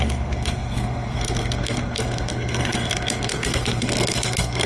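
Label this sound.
ratchet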